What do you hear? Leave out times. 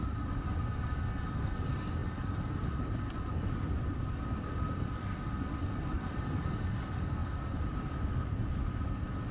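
Steady rumble of wind and riding noise from a bicycle rolling along.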